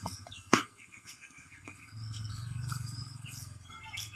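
Small birds chirping faintly, with one sharp click about a second in and a low rumble during the last two seconds.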